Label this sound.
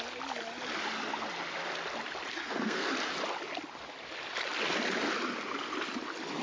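waves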